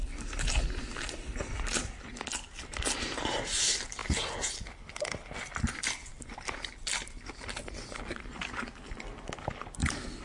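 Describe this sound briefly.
Close-miked chewing and wet mouth sounds of someone eating chicken kabsa (spiced rice with chicken), with irregular crackly clicks and a metal spoon scraping and clinking against a glass bowl as rice is scooped up.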